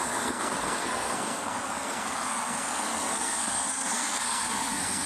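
Steady hiss of heavy rain falling on an umbrella and a wet street, even throughout with no distinct knocks or tones.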